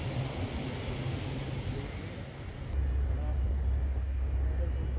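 Wind buffeting the microphone outdoors, a low rumble that gets heavier and steadier a little past halfway.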